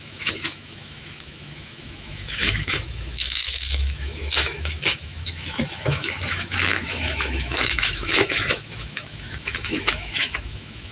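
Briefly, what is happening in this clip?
Hands undressing a plastic fashion doll: the dress fabric rustling and crinkling.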